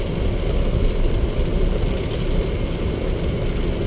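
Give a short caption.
Steady low rumble inside the cabin of a Chery Tiggo 7 Pro driving along a wet dirt forest track: tyre and road noise with the engine running.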